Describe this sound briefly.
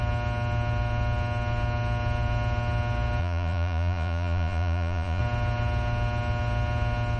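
Steady electrical mains hum: a low buzz with many evenly spaced higher tones above it, unchanging in pitch and level.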